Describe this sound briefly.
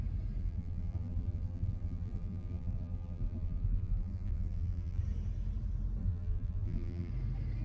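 Engines of classic cars cruising slowly past, a loud, steady low rumble that shifts as different cars go by.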